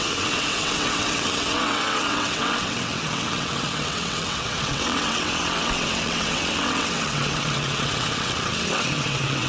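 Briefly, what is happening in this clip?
KTM enduro motorcycle engine being ridden off-road, its pitch rising and falling as the throttle is opened and closed, over steady wind and riding noise on the helmet microphone.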